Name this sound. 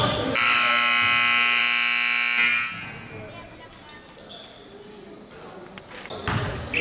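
scoreboard horn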